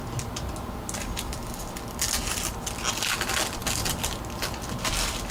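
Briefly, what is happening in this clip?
Foil trading-card pack wrappers being torn open and crinkled by hand: faint crisp rustles and crackles.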